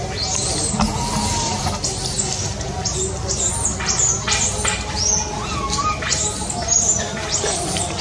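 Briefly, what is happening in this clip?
Baby macaque crying.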